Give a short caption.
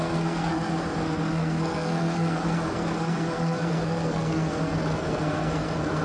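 INEX Legends race car's Yamaha four-cylinder motorcycle engine running hard under racing load, heard from inside the cockpit. It is loud and steady, its pitch dipping and rising gently.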